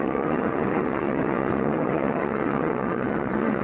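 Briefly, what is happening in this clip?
Sea-Doo GTX Limited personal watercraft running underway: a steady engine and jet drone with rushing water and wind.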